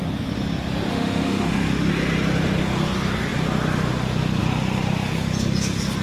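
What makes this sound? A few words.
background rumble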